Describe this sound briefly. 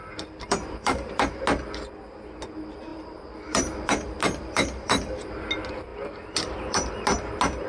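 Hammer striking a metal pin against the stator inside an antique Westinghouse table fan's motor housing, held in a vise, to drive the stator out.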